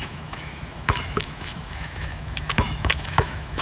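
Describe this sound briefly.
A basketball bouncing on asphalt.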